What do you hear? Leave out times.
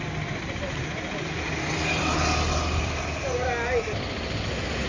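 A vehicle engine running with a steady low rumble, with faint voices talking now and then.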